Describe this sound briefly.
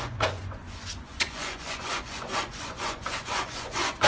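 Handsaw cutting through a plaster cornice moulding with quick, rhythmic back-and-forth strokes.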